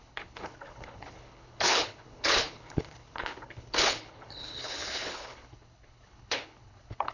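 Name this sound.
impact driver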